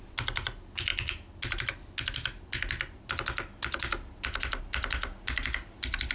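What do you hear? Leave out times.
Fast typing on an Antipode Studio FLX Virgo split ergonomic mechanical keyboard with Krytox-lubed Cherry MX Purple tactile switches, a gasket-mounted polycarbonate plate and GMK keycaps: a dense run of overlapping keystroke clacks.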